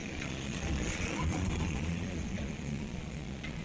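Outdoor ambient noise: a steady low rumble with hiss, with no distinct event standing out.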